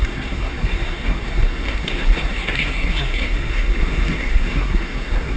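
Wind buffeting the microphone of a bicycle rider's head-mounted camera, a fluctuating low rumble, with the hiss of the bike rolling over paving stones and a brief rattle in the middle.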